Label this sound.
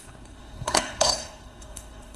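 spatula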